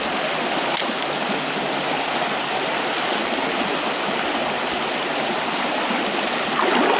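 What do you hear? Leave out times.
Small creek's water running steadily, an even rushing sound.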